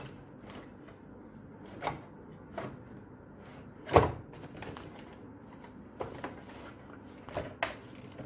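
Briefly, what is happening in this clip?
Plastic housing of an old rechargeable fan being handled and pulled open by hand: a series of irregular clicks and knocks.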